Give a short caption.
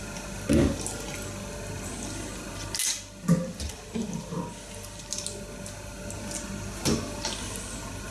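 Wet handling sounds as raw squid are cleaned by hand: scattered squelches and small clicks against a plate.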